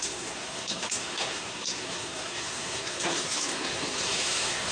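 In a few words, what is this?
hand tools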